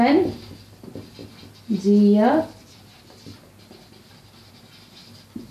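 Marker pen writing on a whiteboard: faint scratching strokes as words are written. A woman's voice speaks two short phrases, once at the start and once about two seconds in.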